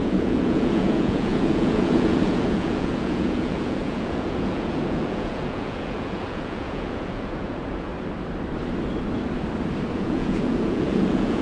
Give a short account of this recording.
A bit of wind noise would be an understatement. Got a bit nervous standing out in that, the locals must think I'm nuts!